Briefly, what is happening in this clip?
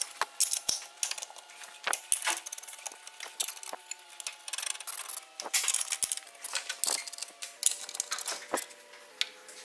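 Irregular sharp metallic clinks and knocks of hand tools against steel suspension parts, with a faint slow tune of held notes behind.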